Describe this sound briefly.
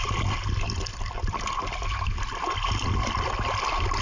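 Shallow seawater sloshing and trickling close to the microphone, swelling and easing unevenly, over a steady low rumble.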